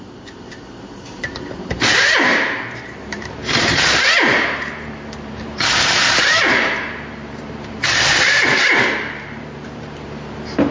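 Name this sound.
impact wrench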